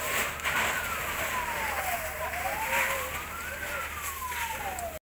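An emergency vehicle siren wailing, its pitch sliding slowly up and down about once every three seconds, over steady background noise. It cuts off suddenly near the end.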